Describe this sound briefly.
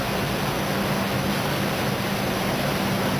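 Steady, even whir with a low hum from a running ERSA Versaflow selective soldering machine, its fans and convection preheat blowers running.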